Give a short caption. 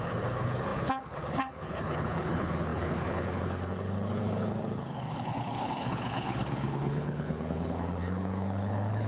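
Scania articulated truck's diesel engine running as it pulls away.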